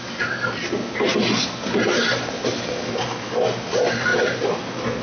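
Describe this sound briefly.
Folded paper towel with Windex rubbed back and forth over a dry-erase painted wooden panel: a run of irregular wiping strokes, some of them squeaking briefly.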